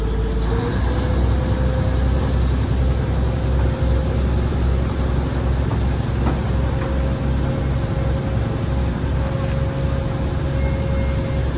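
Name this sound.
boat engine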